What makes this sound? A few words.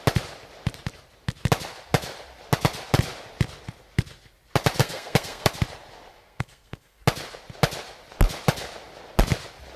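firework cake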